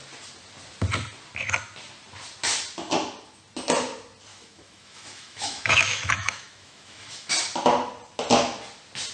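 Go stones clacking onto a magnetic Go demonstration board and against each other as they are handled and placed: irregular sharp knocks with a short ring, about one a second.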